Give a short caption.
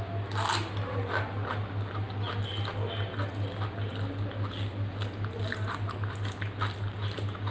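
Close-up eating sounds: a hand mixing and squishing rice and dal on a steel plate, and chewing with many small wet mouth clicks, a couple of them louder. A steady low hum runs underneath.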